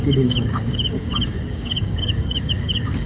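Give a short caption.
Night insects chirping in a quick, steady, regular rhythm, over low rustling and handling noise.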